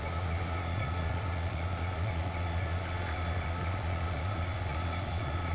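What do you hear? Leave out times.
QSY-class diesel-electric locomotive idling steadily at a distance, a low, even hum. Crickets chirp in short pulsed bursts over it.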